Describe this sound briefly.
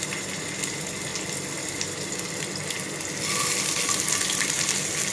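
Raw mutton rolls sizzling gently in shallow oil in a frying pan on low heat, a steady hiss with fine crackles.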